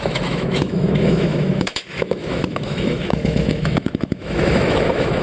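Gunfire during a firefight: scattered single shots, then a short rapid burst of about six rounds about four seconds in.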